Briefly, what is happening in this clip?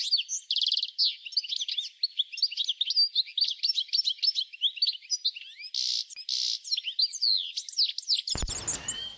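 Birdsong.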